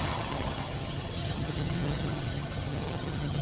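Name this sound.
smoke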